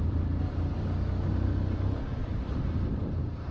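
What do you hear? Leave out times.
Yamaha R15 motorcycle's single-cylinder engine running at riding speed, heard from a helmet-mounted camera with wind rushing over the microphone.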